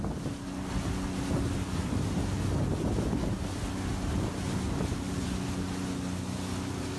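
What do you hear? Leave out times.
Sea-Doo jet ski engine running at a steady pitch, with wind buffeting the microphone and water rushing past the hull.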